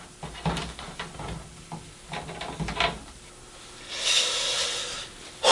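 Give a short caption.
Handling noises.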